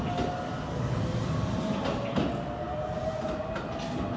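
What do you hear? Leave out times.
Red Keikyu electric commuter train pulling out of the station and moving away, its motors giving a steady tone over a low rumble, with wheel clacks over the rail joints.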